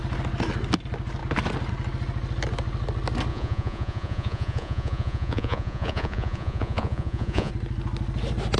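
ATV engine running steadily, with sharp knocks and clatter from the machine and its load, the loudest about a second in.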